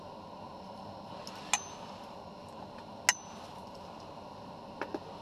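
Sharp metallic clinks: two single ones with a brief high ring, about one and a half and three seconds in, then a quick pair near the end. Under them runs a steady hiss, like that of the shack's portable propane heater.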